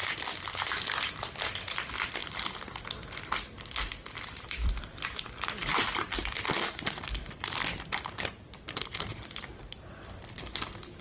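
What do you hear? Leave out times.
Foil trading-card packet crinkling and tearing as it is ripped open and the cards are pulled out of the wrapper.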